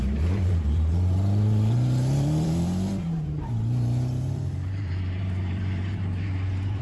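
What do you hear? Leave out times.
Engine of a turbocharged Nissan 240SX (S13), heard from inside the cabin.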